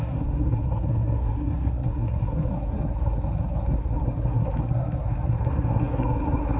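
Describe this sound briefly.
Ford 2910 tractor engine running steadily under load, pulling two wagons loaded with square hay bales.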